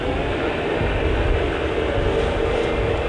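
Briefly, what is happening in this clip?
Land Rover Discovery 5's powered tailgate closing.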